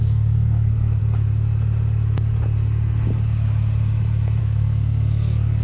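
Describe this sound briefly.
Can-Am Maverick X3's three-cylinder engine idling steadily, with a few faint clicks and knocks on top.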